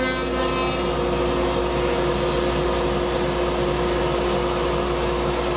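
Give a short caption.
Table-mounted router running at speed while routing a pen channel into a wooden pen-case blank.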